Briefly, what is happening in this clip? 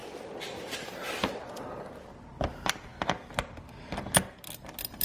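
Small hand ratchet clicking in quick, irregular runs as it turns a bolt holding the plastic under-tray, after a few scattered knocks of tool and plastic.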